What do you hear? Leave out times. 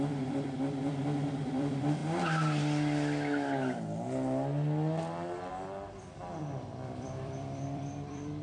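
Fiat 131 rally car's engine held at high revs.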